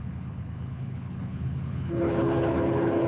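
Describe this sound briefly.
Diesel freight locomotive's air horn blowing for a grade crossing: a short note.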